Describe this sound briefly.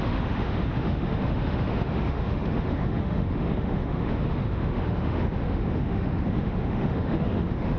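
Steady wind noise: rushing air buffeting the microphone of a camera carried through the air on a tandem paraglider in flight, loud and even throughout, heaviest in the low rumble.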